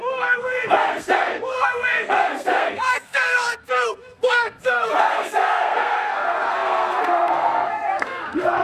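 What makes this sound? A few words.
crowd chant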